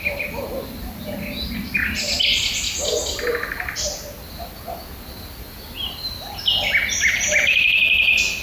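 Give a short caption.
A songbird singing.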